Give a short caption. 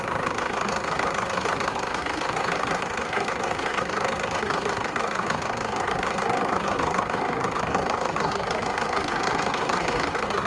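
Zetor tractor's diesel engine idling steadily.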